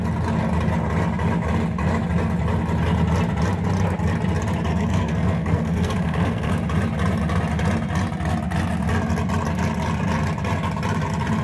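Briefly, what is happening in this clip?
Chevrolet Chevelle SS's V8 engine held at high revs through a long burnout, its rear tires spinning on concrete and smoking. The engine note is loud and steady, with no let-up.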